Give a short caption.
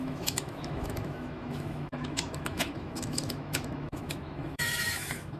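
Small clicks and taps of tools and gloved fingers handling an opened phone in a plastic repair mould.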